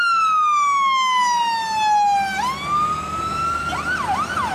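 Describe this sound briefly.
British emergency-vehicle sirens in use.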